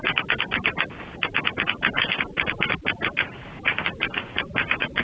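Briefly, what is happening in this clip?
Typing on a computer keyboard: quick runs of sharp keystrokes broken by short pauses.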